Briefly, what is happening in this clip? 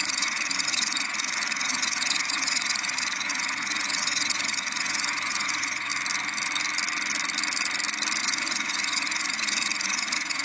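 Preceptor Ultra Pup light aircraft's engine and propeller running steadily in level flight, with rushing air over the wing-mounted camera's microphone.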